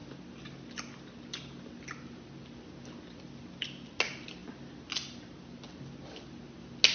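Boiled seafood shells being cracked and picked apart with the fingers, with chewing: scattered sharp cracks and clicks, the loudest crack near the end.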